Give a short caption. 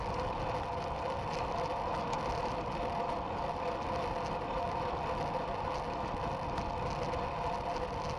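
Steady rush of wind and road noise on a bike-mounted action camera riding at speed, with a constant hum and no change in level.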